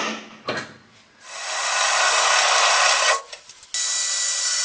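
A center punch strikes the sheet-steel floor pan twice, sharply, in the first second, marking the corners of a cut-out. Then an 18 V cordless drill bores into the steel for about two seconds, stops briefly, and drills again.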